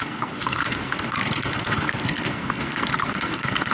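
Typing on a computer keyboard: a quick, uneven run of faint keystroke clicks.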